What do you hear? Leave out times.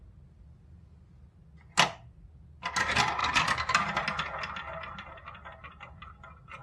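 Plastic balls rolling one after another through a plastic brick marble run's tubes and spiral funnels.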